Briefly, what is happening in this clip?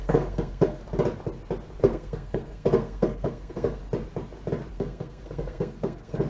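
Playing cards being handled on a table.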